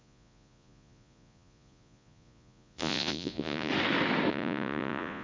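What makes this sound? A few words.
rifle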